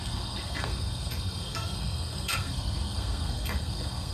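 Crickets chirping steadily, with a sharp metallic click a little past two seconds in and a few softer clicks as the Dahon Vybe D7 folding bike's frame is swung shut at its hinge.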